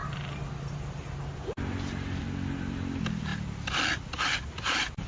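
Three short rasping scrapes about half a second apart, from grated coconut being worked in a stainless steel bowl. A low steady hum runs under the first part and stops before the scrapes.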